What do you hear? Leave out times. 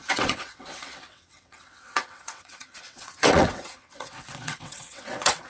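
Cardboard and clear plastic headset packaging being handled and pulled apart: scattered rustles, scrapes and clicks.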